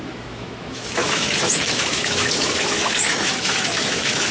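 Running water trickling and splashing, starting about a second in, with a few short, high bird whistles that bend down in pitch heard over it.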